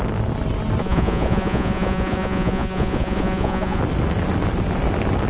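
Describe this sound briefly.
Small camera drone's propellers and motors buzzing steadily up close, with a held hum.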